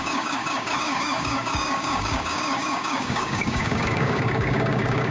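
Reconditioned Isuzu four-cylinder diesel engine of a Denyo generator set cranking on its electric starter, with a steady starter whine and rhythmic compression pulses, then catching about three and a half seconds in and settling into a steady idle.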